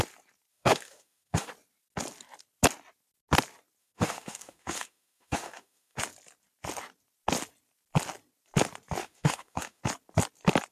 Sound effects > Other
Incredibly crunchy sounding earthy footsteps, completely for use both personal and commercial! (altho i have my doubts that any credible company would use a sound from me lol) Fun fact!
gravel, walking, earth, brush, trail, steps, crunchy, grass, walk, fake, crunch, foley, dirt, step, footsteps, boots